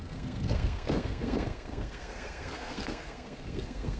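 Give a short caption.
Loaded mountain bike ridden over a dirt singletrack: a steady low rumble on the microphone with frequent short knocks and rattles from the bike and its bags as it goes over bumps.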